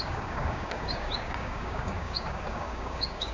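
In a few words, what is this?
bird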